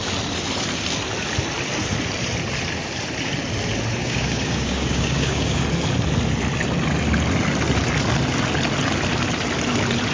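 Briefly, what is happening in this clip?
Outdoor city street ambience.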